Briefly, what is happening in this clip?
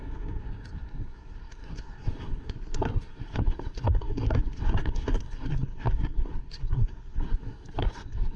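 Wind rumbling on the microphone.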